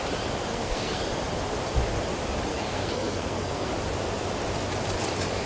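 Steady outdoor background hiss with no speech, and a single soft low thump about two seconds in.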